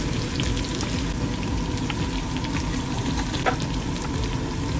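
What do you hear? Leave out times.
Pork, kimchi and spring onions sizzling steadily as they stir-fry in a nonstick frying pan, with occasional short clicks and scrapes as a wooden spatula stirs them.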